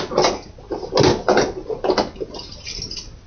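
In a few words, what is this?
plastic toy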